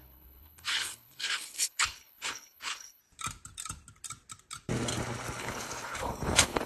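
A wire whisk beating eggs in a glass measuring cup, a run of quick, irregular clinks against the glass. About five seconds in, a steady sizzle starts as the beaten egg is poured into a hot pan.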